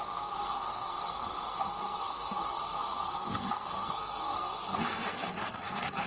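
Roundhouse Argyll live-steam model locomotive hissing steadily as it clears condensate from its cylinders. About five seconds in it starts to turn over, with a quick, even run of exhaust beats.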